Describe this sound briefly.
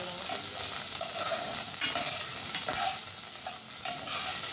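Garlic cloves sizzling in hot olive oil in a pan, with a steady hiss. A utensil stirring them makes frequent light clicks and knocks against the pan.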